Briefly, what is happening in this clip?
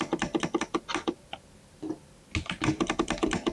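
Typing on a lubed 60% mechanical keyboard: fast runs of keystrokes broken by short pauses, along with scattered single key presses.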